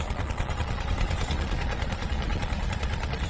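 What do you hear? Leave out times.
Engine running steadily with a fast, even chugging beat.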